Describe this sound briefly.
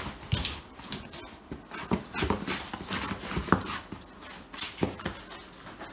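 Two Golden Retriever × English Cocker Spaniel mix dogs play-wrestling on a leather sofa: irregular scuffling and rubbing of fur and paws on the leather, broken by sharp knocks and thumps as they kick and roll.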